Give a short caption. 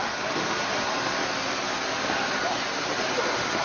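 Machinery of a meat-processing line running: a steady, even wash of motor and conveyor noise with no separate knocks or strokes.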